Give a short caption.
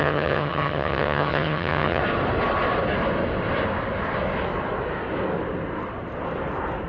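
Boeing 787-9 Dreamliner's twin turbofan engines at takeoff thrust, a rumble and roar that grows as the airliner rolls down the runway and lifts off.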